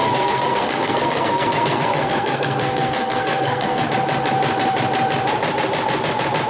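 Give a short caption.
CNY E960 portable embroidery machine stitching a design.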